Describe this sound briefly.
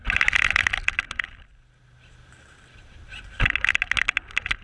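Traxxas RC car heard from on board: its motor and drivetrain whine steadily over tyre and wind rumble while it speeds along pavement, the pitch sliding up and down with the throttle.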